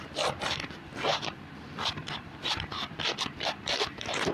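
A spoon scraping against a cooking vessel in a run of short, uneven strokes, about two or three a second, as ground coconut-tomato paste is scraped into a pressure cooker.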